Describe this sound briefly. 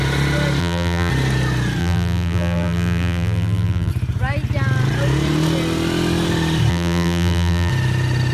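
A 110cc quad's small single-cylinder engine running under way, its pitch rising and falling with the throttle.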